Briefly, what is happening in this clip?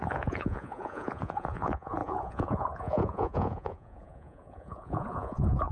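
Water gurgling and sloshing heard with the phone's microphone dipped under the water of a trout-farm raceway: muffled, dull swishes with several loud surges as the phone moves through the water.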